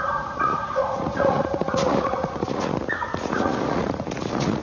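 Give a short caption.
A pack of hunting hounds baying together as they run a bobcat on its track, many voices overlapping. The chorus swells and drops back several times as the chase moves.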